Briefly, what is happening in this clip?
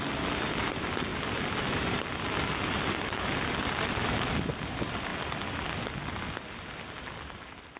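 Steady rain falling, with many close raindrop ticks over a low rumble.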